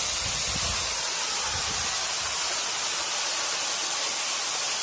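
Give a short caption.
Steady rush of a waterfall.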